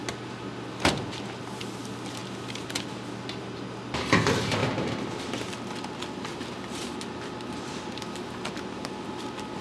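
Bakery work-bench sounds over a steady machine hum: a sharp knock about a second in, then a louder clattering knock a little after four seconds that fades over about a second, with light ticks and scrapes between.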